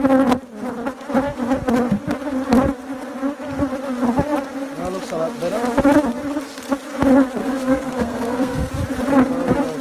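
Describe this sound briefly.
Honeybees buzzing around an opened wooden hive, flying close past the microphone so the hum swells and fades in pitch and loudness. A few knocks are heard along with it.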